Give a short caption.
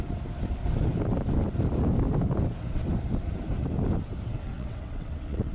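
Liebherr 934 crawler excavator working, its diesel engine running under load with a steady whine.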